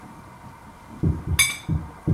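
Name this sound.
knife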